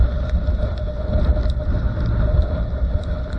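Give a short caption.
Onboard sound of a motorcycle riding on a rain-wet road: a steady low rumble of engine and wind buffeting, with a constant mid-pitched drone and a few faint ticks.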